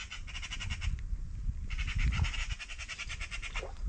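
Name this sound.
fishing reel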